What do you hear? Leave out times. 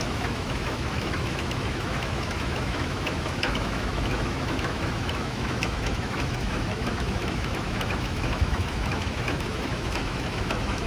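Steady summer rain, an even hiss with scattered close raindrop ticks.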